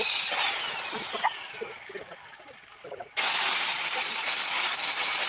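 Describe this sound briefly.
Small handheld electric circular saw cutting wooden planks.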